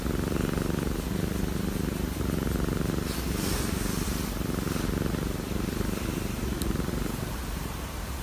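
Domestic cat purring steadily while its cheek is being rubbed, a sign that it is content.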